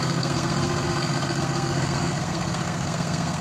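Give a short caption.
Log skidder's diesel engine idling steadily.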